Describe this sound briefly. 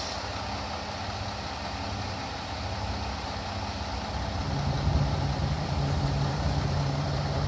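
Diesel railcar idling at the platform, a steady low rumble.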